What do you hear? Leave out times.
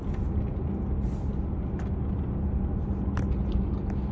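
Steady engine and road noise heard from inside a vehicle driving on a paved road.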